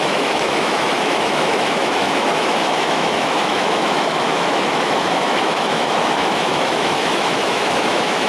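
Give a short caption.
Steady rush of a mountain river's flowing water, with no breaks or changes.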